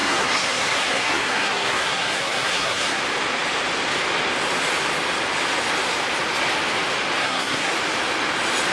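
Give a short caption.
Freight train of tank wagons and container wagons rolling past, a steady rush of wheels on rail.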